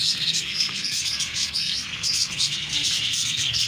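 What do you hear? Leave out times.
Many small birds chirping at once in a dense, continuous chorus.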